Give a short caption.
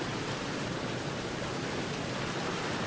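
Loud, steady rush of breaking surf and whitewater, with wind buffeting the microphone.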